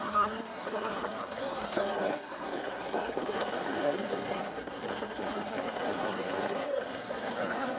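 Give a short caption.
Diesel engines of heavy earthmoving machines running steadily.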